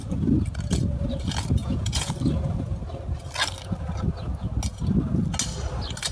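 Short-handled hoe chopping into soil while digging a hole: irregular sharp strikes roughly once a second, over a steady low rumble.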